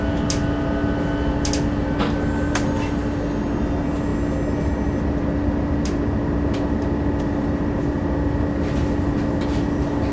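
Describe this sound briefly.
Interior ride noise of a moving Alstom Coradia Continental electric multiple unit (DB class 1440): a steady rumble with a constant hum.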